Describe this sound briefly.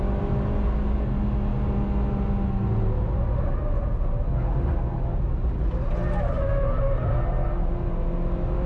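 Car engine and road noise heard from inside the cabin while the car is driven hard on a race track.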